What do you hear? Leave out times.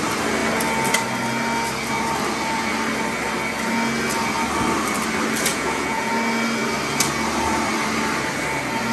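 Sanitaire commercial upright vacuum running steadily as it is pushed over carpet: a constant motor whine over airflow hiss, with a few sharp ticks.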